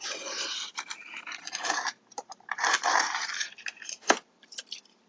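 Tungsten-wheel glass cutter scoring a mirror tile along a metal straightedge: a gritty scratching in strokes. The scoring runs for about two seconds, with a shorter pass about three seconds in, and then a few light clicks, one sharp click about four seconds in.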